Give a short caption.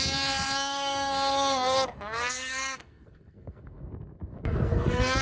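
Snowmobile engine revving hard in bursts as the sled is throttled up into wheelies, the whine climbing in pitch under throttle and dropping as it lets off.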